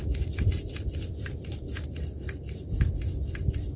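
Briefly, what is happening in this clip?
A friction-fire hand drill spun back and forth between the palms, its spindle grinding into a chaga mushroom hearth.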